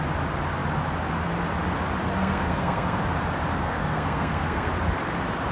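Low steady drone of a diesel passenger train's engine in the station, over an even wash of traffic noise, with a single faint knock about five seconds in.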